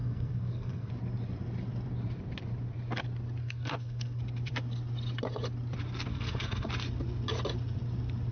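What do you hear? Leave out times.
Plastic pony beads clicking against each other and the clear plastic bead tray as they are picked up and threaded onto stretch cord.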